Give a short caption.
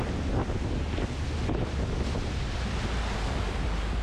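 Wind buffeting the microphone and water rushing as a RIB boat runs fast across open water.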